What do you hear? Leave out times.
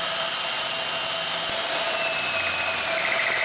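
Electric drill running steadily under load as its bit bores a hole in steel.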